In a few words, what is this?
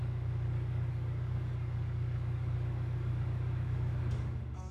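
car exhaust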